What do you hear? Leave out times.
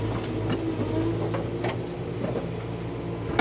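Backhoe loader's diesel engine running steadily as it digs soil and loads a tipper truck, with a few sharp clanks from the working bucket and boom.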